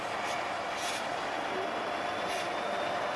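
Tatra 813 eight-wheel trial truck's diesel engine running steadily under load, with short bursts of hiss about a second in and again about two and a half seconds in.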